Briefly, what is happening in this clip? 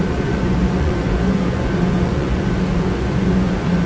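Steady hum of a stationary Taiwan Railway EMU900 electric multiple unit at the platform, its onboard equipment and air conditioning running, with a faint constant high whine over a low pulsing drone.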